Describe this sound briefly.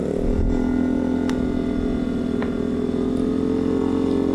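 Honda ADV 160 scooter's single-cylinder engine running steadily at cruising speed.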